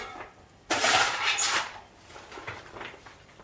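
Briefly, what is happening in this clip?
Coal being shovelled into a paddle steamer's boiler firebox.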